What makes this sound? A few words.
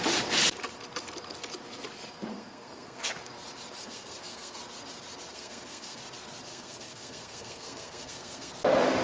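rag rubbing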